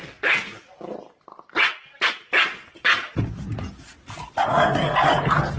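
Dogs barking: a run of short, sharp barks about two a second, then a longer, denser stretch of yapping near the end.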